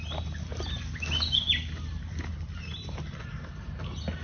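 Birds chirping in short, high calls, the loudest a pair of falling chirps about one and a half seconds in, over a steady low hum and scattered soft clicks.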